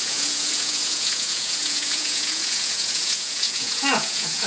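Heavy rain falling steadily, a dense, even hiss of a downpour.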